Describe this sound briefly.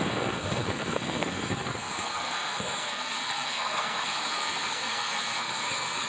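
Band sawmill blade cutting lengthwise through a bengkirai hardwood beam: a steady high whine and hiss.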